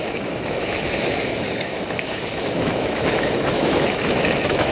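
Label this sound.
skiing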